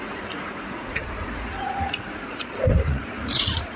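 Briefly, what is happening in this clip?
Eating a crispy fried chicken wing: a few small clicks.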